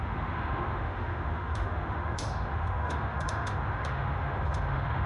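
Scattered light clicks and crinkles as fingers press and position a tail-light tint overlay film against the lamp lens, over a steady low background rumble.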